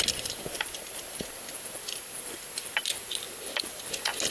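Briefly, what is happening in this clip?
Metal climbing gear clinking and jingling, as via ferrata carabiners and slings knock against the steel safety cable and the rock, with irregular short clicks and a few brief scrapes.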